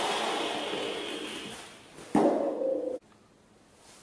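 A long draw on a vape: about two seconds of airy hiss of air pulled through the atomizer, then a louder, partly voiced exhale of the vapour that cuts off suddenly a little after three seconds.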